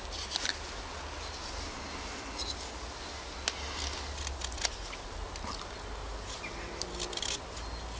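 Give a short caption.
Whittling knife slicing shavings off a lime-wood blank: a run of short, irregular scraping cuts with the odd click. A low steady rumble lies underneath.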